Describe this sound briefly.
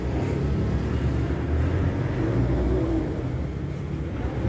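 A motor vehicle engine running steadily.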